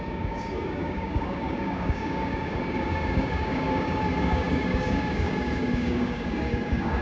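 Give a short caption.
A passenger train moving through the station.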